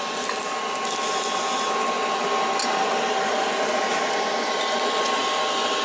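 Hair dryer blowing air into a charcoal grill forge as its blower: a steady whirring with a steady whine, and a small click about two and a half seconds in.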